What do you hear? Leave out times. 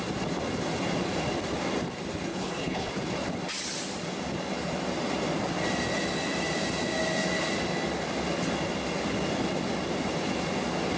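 Passenger train running along the track, heard from on board: a steady rumble of wheels on rail.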